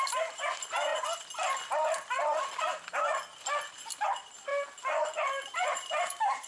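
A pack of beagles baying on a scent trail: short, repeated hound bays, about two a second, overlapping from several dogs.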